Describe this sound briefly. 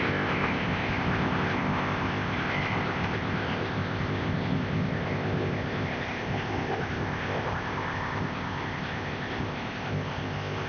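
Busy road traffic: a steady mix of engine and tyre noise.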